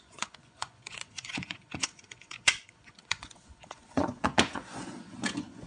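Irregular small plastic clicks and taps from handling an old Nokia mobile phone, its removed back cover and its battery, with the battery set down on a wooden table.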